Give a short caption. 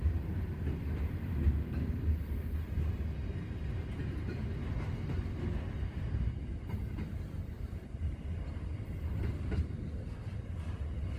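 Container freight wagons rolling past on the track: a steady low rumble of wheels on rail.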